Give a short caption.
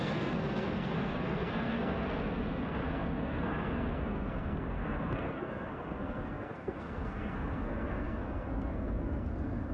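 Boeing 747's four jet engines at takeoff power as the jet climbs out and passes by.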